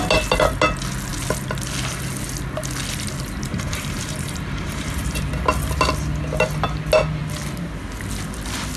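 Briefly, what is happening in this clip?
Silicone spatula stirring a thick, creamy filling in a glass mixing bowl, with scattered sharp knocks and scrapes of the spatula against the glass.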